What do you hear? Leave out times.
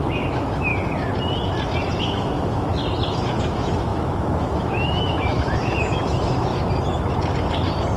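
Several small songbirds chirping and singing over a steady background hiss of outdoor ambience.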